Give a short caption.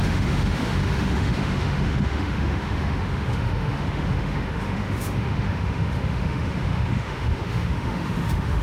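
Steady low rumbling background noise that flickers constantly, with no distinct animal calls standing out.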